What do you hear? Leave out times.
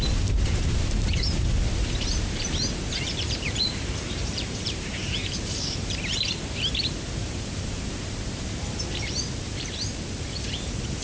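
European goldfinches giving short, high, twittering calls, scattered irregularly over a low steady rumble.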